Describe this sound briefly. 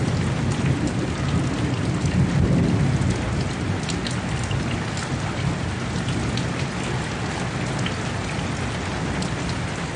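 Steady rain falling, with scattered raindrop ticks and low thunder rumbling underneath.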